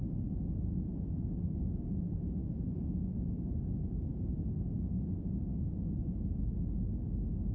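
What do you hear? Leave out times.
Jet engines of an Airbus A320-family airliner heard from inside the cabin during the takeoff roll.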